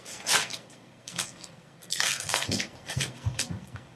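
Foil trading-card packet being torn open and crinkled by hand: a run of irregular sharp crackles, with a few soft low knocks in the second half as the cards are handled.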